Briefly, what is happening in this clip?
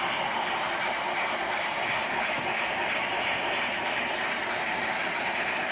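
H0-scale model freight train of hopper wagons rolling along the layout's track behind model BR 44 steam locomotives: a steady rolling rattle of wheels on rail, with faint regular ticks.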